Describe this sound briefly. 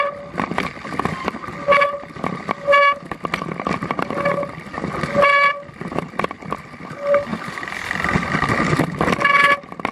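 Mountain-bike disc brakes, wet from the rain, squealing in many short bursts at one steady pitch each time they are applied, over the rattle and clatter of the bike bouncing down a rocky trail.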